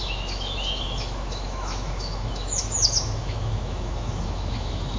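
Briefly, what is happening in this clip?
Several songbirds singing.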